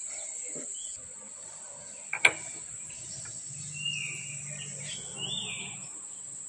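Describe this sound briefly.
A handful of sharp metal clinks as steel gear-coupling parts are handled and knocked together, over a steady high-pitched hum.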